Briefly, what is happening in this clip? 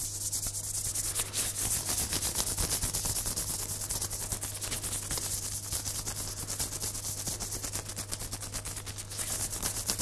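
Bare hands rubbing together close to the microphone: a continuous dry swishing hiss of skin on skin that swells and eases with the strokes.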